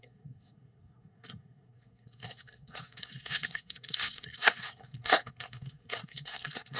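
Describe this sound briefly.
A foil trading-card pack being torn open and crinkled.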